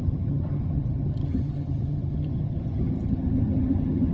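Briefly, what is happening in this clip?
Car driving, heard from inside the cabin: a steady rumble of road and engine noise.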